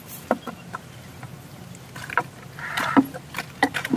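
Scattered light clicks and knocks with a short gritty rustle about three seconds in: hands handling porous volcanic rocks, sand and a plastic adhesive bottle on a stone slab, with the bottle set down near the end.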